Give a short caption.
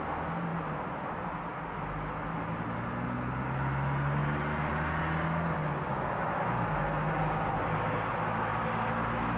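Steady motor-vehicle noise.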